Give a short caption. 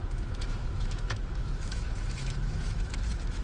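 Car cabin noise while driving slowly: a steady low rumble of engine and tyres with a few small clicks.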